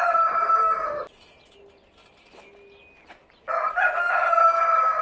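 A rooster crowing twice, each crow a drawn-out call of nearly two seconds, the second beginning about three and a half seconds in.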